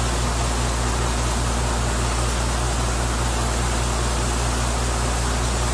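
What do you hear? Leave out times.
Loud steady rush of compressed air blasting mud and water up out of a borewell during air-flush cleaning, over the low steady drone of the bore compressor running.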